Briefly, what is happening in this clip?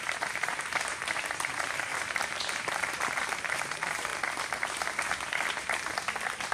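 Audience applauding: a steady round of clapping that runs unbroken.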